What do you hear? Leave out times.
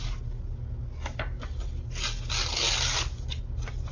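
Paper being torn and handled by hand: a string of short, irregular rustles and tears.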